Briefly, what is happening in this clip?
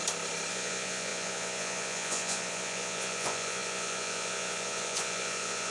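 Small metal parts being handled and worked by hand: rapid, irregular scraping, tapping and clinking.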